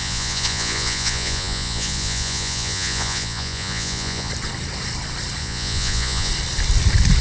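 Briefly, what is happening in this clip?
Water spraying from a hole in a garden hose into a muddy puddle, a steady rushing hiss, while a dog splashes and noses about in the water.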